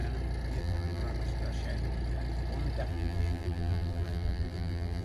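Indistinct voices of a crowd of people over a steady low rumble.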